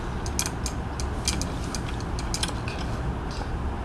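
Scattered light clicks and taps of lab equipment being handled, burette, clamps and glassware on a ring stand, irregular and a few each second, over a steady low room hum.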